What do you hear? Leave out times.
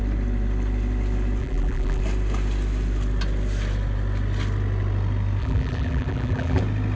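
New Holland mini excavator's diesel engine running steadily with the hydraulics working as the bucket digs through mud and debris in the water.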